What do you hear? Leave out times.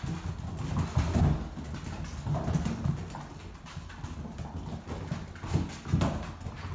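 Dogo Argentino puppies scrambling and play-wrestling on a hard vinyl floor, their claws clicking and skittering in quick irregular taps.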